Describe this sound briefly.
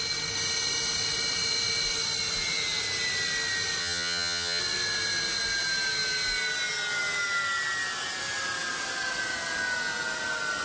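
Su-30SM fighter's AL-31FP turbofan engines running with a steady high whine over a hiss.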